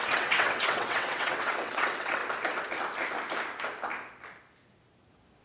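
Audience applauding, many hands clapping at once, dying away about four seconds in.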